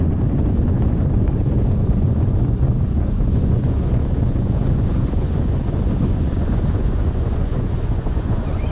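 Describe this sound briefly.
Steady wind buffeting the microphone over the wash of water around a small fishing boat on the lake.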